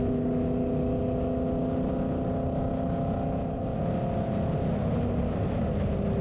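Cammed LS3 V8 of a Holden Commodore cruising at steady speed, its exhaust holding an even note with no revving, under wind and road noise on the outside-mounted camera's microphone.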